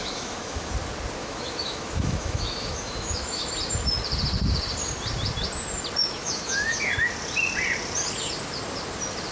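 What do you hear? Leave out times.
Small songbirds singing repeated short trills and chirps over a steady outdoor background hiss, with occasional low rumbles.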